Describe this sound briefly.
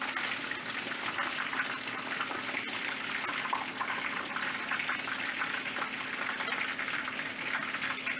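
Batter-coated porgy deep-frying in a pan of hot oil: a steady sizzle full of small crackles, with a few louder pops.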